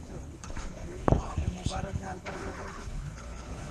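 Low, hushed voices among crowded open safari jeeps, with a sharp knock about a second in, over the low running of a vehicle engine.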